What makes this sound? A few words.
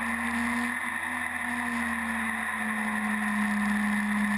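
boat engine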